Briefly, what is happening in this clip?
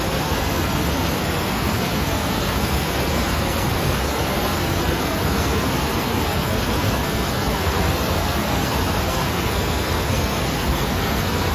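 Steady loud rush of water from an indoor sheet-wave surf machine, a thin sheet of pumped water shooting up the padded slope without let-up.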